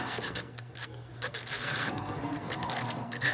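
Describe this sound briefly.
Irregular rubbing and scraping of an inspection camera's cable being worked through a furnace's metal heat exchanger tubes, over a steady low hum.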